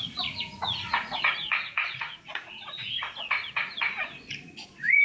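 Common iora (cipoh) singing a fast, busy chatter of short notes. Near the end comes one long, loud whistled note that rises, holds and drops away.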